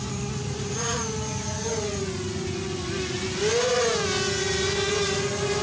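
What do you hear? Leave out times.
Quadcopter drone's electric motors and propellers buzzing in flight, the pitch wavering up and down with each throttle change. It grows louder when the drone comes close.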